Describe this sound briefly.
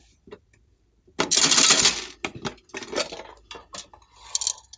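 Sprinkles and small plastic charms rattling in their containers and pattering into a glass dish of slime, in several bursts of rattling and clinking.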